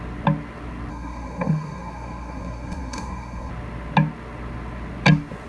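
Four sharp, separate metallic clicks, spaced irregularly with the last the loudest, from a wrench as the VW 1.6 L diesel engine is turned over by hand toward top dead centre.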